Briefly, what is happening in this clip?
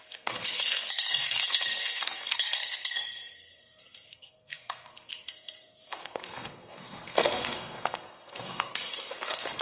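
A load of stones tipping out of a bait boat hopper and clattering into a plastic tray below in a long, loud rush.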